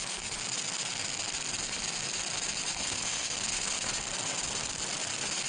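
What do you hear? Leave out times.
CO2/MAG gas-shielded arc welding.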